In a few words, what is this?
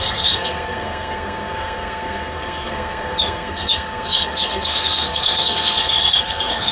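chick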